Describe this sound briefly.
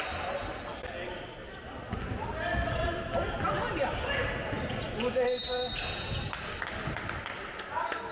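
A handball bouncing repeatedly on a sports-hall floor during play, with voices calling out and chatter echoing around the hall.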